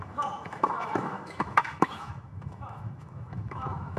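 Tennis ball strokes and bounces during a rally on a hard court: a few sharp pops, the two loudest close together about two seconds in, with voices in the background.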